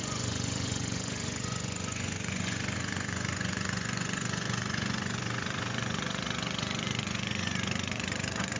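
Small boat engine running steadily at an even speed, with a rapid knocking beat.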